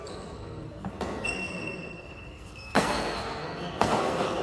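Badminton rackets striking the shuttlecock during a rally: sharp hits about a second in, three seconds in and four seconds in. The last, the loudest, is an overhead jump smash. Shoes squeak on the court floor between the hits.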